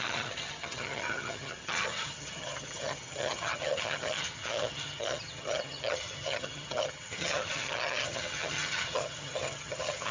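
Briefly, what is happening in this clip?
A metal spoon stirring and scraping melted, caramelising sugar in a metal pan, with scattered short scrapes and clicks.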